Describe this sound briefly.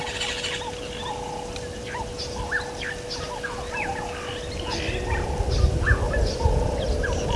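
Wild birds calling, with many short chirps and squawks repeated in quick series.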